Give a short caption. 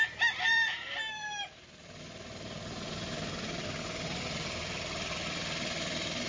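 The small engine of a 'pagong' turtle hand tractor runs steadily as it churns through soft, boggy paddy mud.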